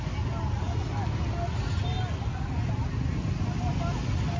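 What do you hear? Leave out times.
Busy roadside street-market ambience: a steady low rumble of motorbikes and traffic, with people talking nearby.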